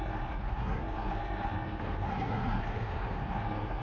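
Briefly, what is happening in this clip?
Loud, steady noise of cars running in the stadium arena.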